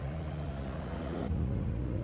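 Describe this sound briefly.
BMW M car exhausts revving as the cars drive past, the engine pitch climbing and falling.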